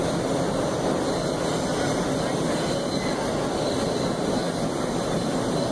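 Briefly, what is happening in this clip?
Vintage R1/9 subway car running along the track, heard from inside the car: a loud, steady rumble of wheels and running gear that does not let up.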